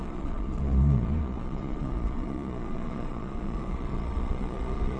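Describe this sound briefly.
Diesel engine and Voith automatic gearbox of a Higer KLQ6129GQ2 city bus, heard from inside the cabin while driving. There is a steady rumble, with whining tones that rise and fall several times as the bus speeds up and changes gear.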